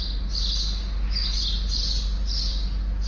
Cahors, Rue du Portail Alban.
Birds and Bells, a few cars.
Cahors, France, 12 June, ~08:00